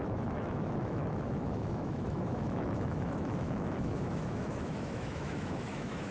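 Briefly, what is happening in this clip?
Rough sea breaking and washing over rocks below a seawall: a steady rush of surf, growing brighter and hissier now and then as waves break.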